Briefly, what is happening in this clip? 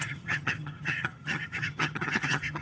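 A flock of domestic ducks quacking, many short calls in quick, overlapping runs.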